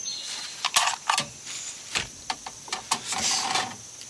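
A string of sharp clicks and knocks from handling a rifle and gear on a shooting bench, the loudest about a second in, then several lighter ones.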